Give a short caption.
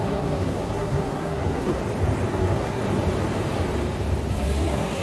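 Ocean surf breaking on a sandy beach: a continuous wash of waves and foam running up the sand.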